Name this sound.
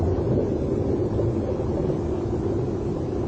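wind noise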